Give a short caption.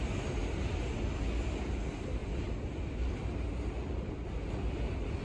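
NYC subway L train car running at speed through the tunnel.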